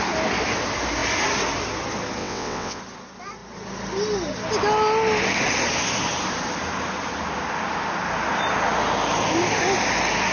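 Rushing outdoor noise that swells and fades, dipping briefly about three and a half seconds in, with a few short bits of a woman's voice.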